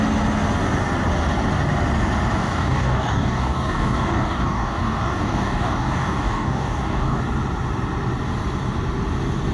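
Engine of a large 6x6 airport crash fire truck running as the truck drives away, a steady heavy rumble that slowly gets quieter.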